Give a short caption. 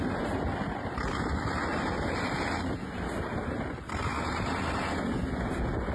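KAMAZ truck's diesel engine running as the truck pushes through deep drifted snow, mixed with heavy wind buffeting the microphone that rises and falls in gusts.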